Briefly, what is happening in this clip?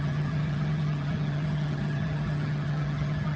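1962 Hiller UH-12E helicopter in flight, heard from inside the cabin: its Lycoming VO-540 piston engine and rotor running with a steady, even drone.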